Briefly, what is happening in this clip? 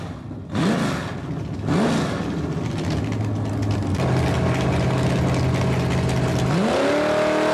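Ford Mustang II drag car's engine rumbling at idle.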